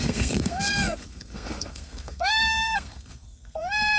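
A kitten crying loudly inside a soft fabric-and-mesh pet carrier: three meows, a short one then two longer ones. Near the start there is rustling from the carrier as the kitten struggles. This is the distress crying of a kitten being taken to the vet.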